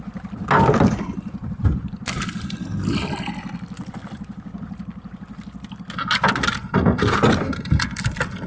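Knocks and scrapes of gear being handled on a small fishing boat: one loud sharp knock about half a second in, then a cluster of knocks and scrapes a few seconds later, over a faint low steady hum.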